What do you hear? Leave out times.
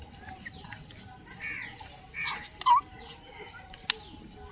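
A small twig fire crackling.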